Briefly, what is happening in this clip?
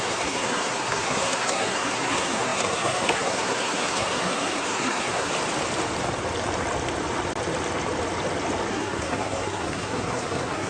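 Shallow mountain stream running over stones, a steady rush of water.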